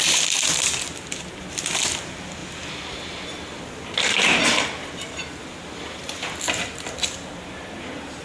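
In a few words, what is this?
plastic wrap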